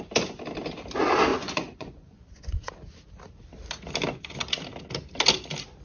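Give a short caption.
Small diecast metal toy cars rolling and clattering along the plastic ramps of a toy garage tower, in irregular runs of rattling and clicks with short pauses.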